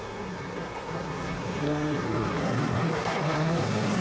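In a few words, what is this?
motor scooter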